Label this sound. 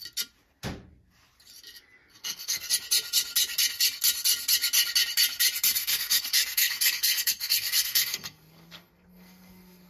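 file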